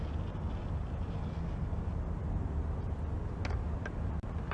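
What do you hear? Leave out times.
Axial SCX10 radio-controlled rock crawler's small electric motor and geared drivetrain whirring as it crawls over loose rock, over a steady low rumble.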